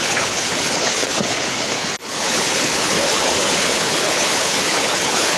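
Steady rushing of a shallow, rocky river, with a sudden brief dropout about two seconds in and a couple of small knocks just before it.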